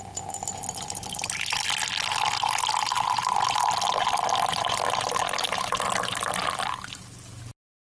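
A dark drink poured in a steady stream into a ceramic mug, the splashing tone rising slightly in pitch as the mug fills. The pour tails off near the end.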